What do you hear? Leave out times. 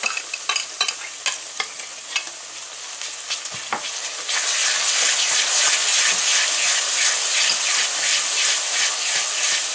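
Onions frying in hot oil, stirred with a spoon with light scraping clicks.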